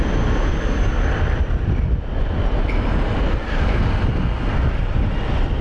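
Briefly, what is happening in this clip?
Wind rushing over the microphone, mixed with a Yamaha maxi-scooter's engine running while riding through traffic; a steady, loud rumble.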